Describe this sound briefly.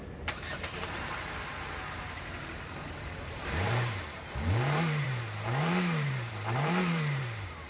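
2015 Hyundai Accent's four-cylinder engine idling.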